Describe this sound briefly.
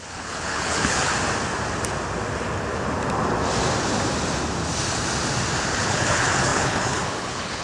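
Small sea waves breaking on a sandy beach.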